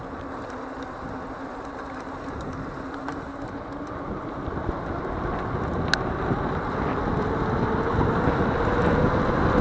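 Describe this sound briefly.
Mountain bike riding on concrete: wind rushing over the microphone and tyre noise, growing steadily louder as the bike gathers speed.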